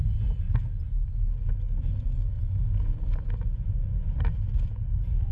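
Engine and road rumble inside the cabin of an Audi Coupe GT driving on a rough dirt track, with several sharp knocks as the car jolts over the uneven ground.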